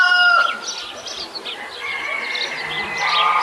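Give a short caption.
Farmyard animal calls: a rooster crowing.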